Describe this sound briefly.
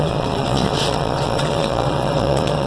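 Steady hum and rushing noise inside an air-conditioned railway coach, with a few isolated clicks.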